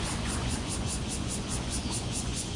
Tide, In the dock
Zoom H2n MS+XY
Tamsui District, New Taipei City, Taiwan, July 2015